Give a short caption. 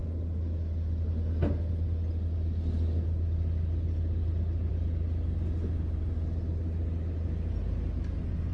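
Heavy dump truck's diesel engine running steadily as the raised bed tips out a load of dirt, a constant low drone.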